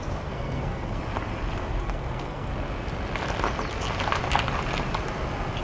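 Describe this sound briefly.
Airport ambience: a steady wash of distant aircraft and ground-traffic noise.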